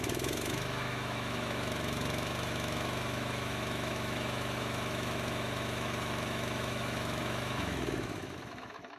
Sound effects > Other mechanisms, engines, machines
166cc gas-powered pushmower, sitting nine months, "cold" start
The same red 166cc pushmower finally gets to run, nine months later. This audio is after a slight governor adjustment and oilchange (probably unnecessary as it had only done about 10-15hrs on new SAE 30 oil nine months before). Oil had no bits or glitter, piston and sparkulator look clean. Sound is split into two parts, same takes: the first take is processed, the second is unprocessed. The LQ take is at #0:10 (technically 0:9.7).
engine, lawnmower, motor, mower, run, shutoff, start